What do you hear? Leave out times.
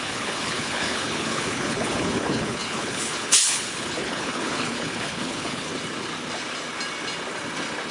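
Freight train of tank cars rolling past.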